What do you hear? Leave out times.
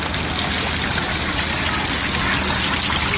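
Water pouring from a whale-tail sculpture fountain into its pool.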